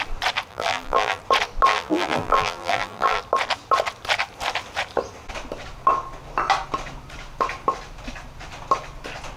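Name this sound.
mortar and pestle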